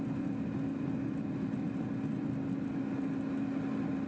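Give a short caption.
Steady mechanical drone of a running vehicle with a strong low hum.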